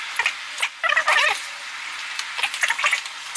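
A run of short, high-pitched squeaks and rubbing scrapes from gloved hands and a microfiber towel working against rubber and plastic engine parts around the fuel injectors. The loudest squeak falls near the middle.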